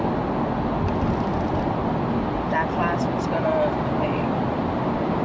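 Steady car rumble, road and engine noise heard from inside the cabin, with a woman talking quietly over it from about two and a half seconds in.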